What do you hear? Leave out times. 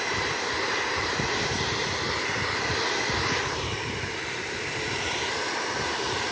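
Handheld blow dryer blowing steadily on a dog's wet coat after its bath.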